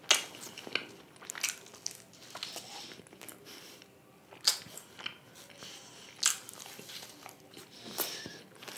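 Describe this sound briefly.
Close-miked chewing of a soft cheese-burst pizza slice: wet mouth sounds with irregular soft clicks and lip smacks.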